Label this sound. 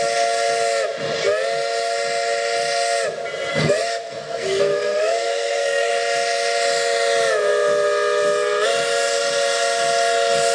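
steam locomotive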